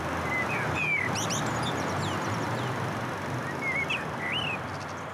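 Bird chirping over a steady city ambience of hum and hiss: a cluster of short chirps about half a second in and a few more about three and a half seconds in, then the whole sound fades out at the end.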